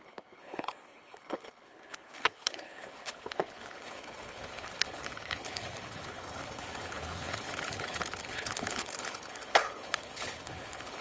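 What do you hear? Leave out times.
Bicycle ridden along a dirt path: steady rolling and tyre noise with frequent sharp clicks and knocks from the bike going over bumps.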